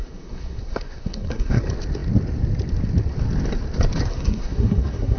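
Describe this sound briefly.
Mountain bike descending a rough dirt trail: tyres rumbling and crunching over the dirt, the bike clattering and rattling over bumps, with wind rumbling on the microphone.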